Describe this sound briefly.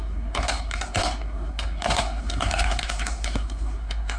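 Typing on a computer keyboard.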